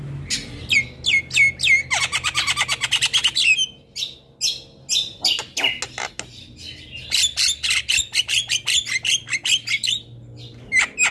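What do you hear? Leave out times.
Javan myna singing a long, fast run of harsh chattering, clicking and squawking notes, broken by brief pauses.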